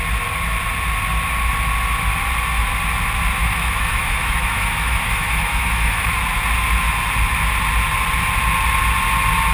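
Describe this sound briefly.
Airflow rushing over a GoPro mounted on a HobbyKing Phoenix 2 m RC glider in flight: a steady low rumble and hiss of wind.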